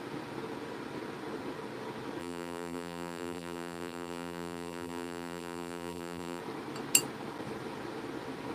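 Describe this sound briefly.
Steady room hum broken by a few light, sharp clinks of a paintbrush against a pan watercolour palette.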